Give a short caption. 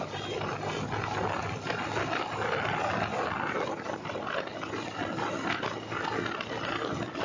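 Motorcycle riding at highway speed: the engine runs steadily under heavy wind and road rush on the microphone.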